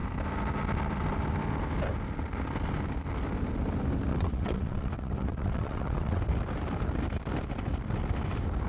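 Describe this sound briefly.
Steady engine and road noise heard from inside a 1987 Blue Bird school bus on an International chassis, its International 9.0L diesel pulling it along with an Allison AT-545 automatic transmission. Scattered short clicks sound over the low running noise.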